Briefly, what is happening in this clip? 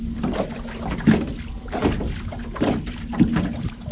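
Water lapping and slapping irregularly against the hull of a small fishing boat, over a steady low hum.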